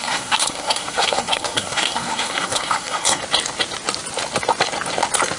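Close-miked chewing of a mouthful of fried food: an irregular run of wet mouth clicks and smacks, with a few louder ones about three and five seconds in.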